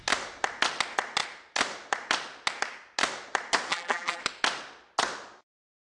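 A quick run of about twenty sharp clap-like hits, each ringing out briefly, unevenly spaced, stopping suddenly about five seconds in.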